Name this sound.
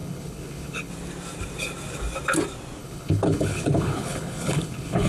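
wooden boards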